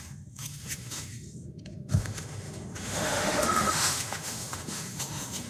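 Footsteps crunching and rustling through dry fallen leaves on a forest floor, with one sharp thump about two seconds in and a louder rustling swell just after it.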